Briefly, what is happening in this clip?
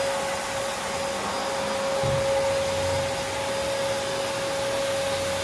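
Prolux X8 Elite backpack vacuum running steadily: a constant rush of suction with a steady pitched hum from the motor.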